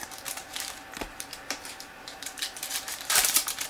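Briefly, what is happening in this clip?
Trading card pack wrappers crinkling and tearing, with cards being handled on a table: irregular crackly rustling in a few louder bursts.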